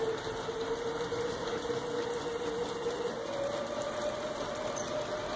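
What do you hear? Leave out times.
LGB G-scale model train locomotives running on their track: a steady whine of electric motors and gearing over the rumble of wheels on rail.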